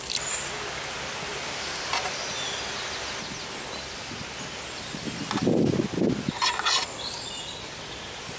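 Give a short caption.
Camp cooking with an aluminium mess tin and metal utensils.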